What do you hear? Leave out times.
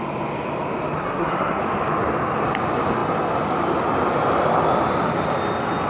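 A Boeing 777-300ER's GE90 jet engines, heard as a broad roar as the airliner lands and rolls along the runway.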